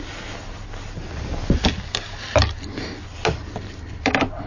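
Scattered sharp clicks and light knocks from hand tools and fairing fasteners being handled while a motorcycle's plastic panel is unscrewed, with a quick run of several clicks near the end.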